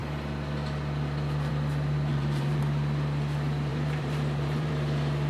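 A machine running with a steady low hum and an even whooshing noise, unchanging throughout.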